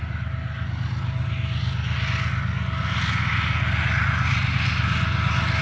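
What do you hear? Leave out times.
Two coupled GE TE33AC diesel-electric locomotives, each with a V12 GEVO diesel, hauling a tank-car freight train up a grade. A deep engine drone carries a steady high whine and grows steadily louder as they approach.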